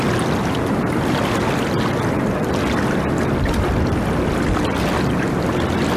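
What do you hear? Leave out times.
Steady rush of river water flowing over shallows, with wind knocking on the microphone in a few low thumps.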